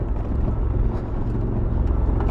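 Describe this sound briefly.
Suzuki V-Strom motorcycle running at a steady pace on a loose gravel road: a continuous engine drone mixed with the rumble of tyres over stones.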